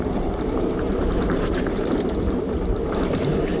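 Luna Banana electric bike with a Bafang BBSHD mid-drive motor ridden over a rough dirt trail. A steady mix of motor hum and tyre and frame rattle at an even level.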